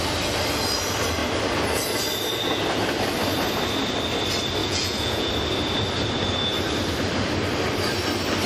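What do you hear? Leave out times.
Double-stack container cars rolling past on a curve.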